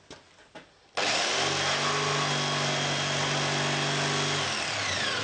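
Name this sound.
jigsaw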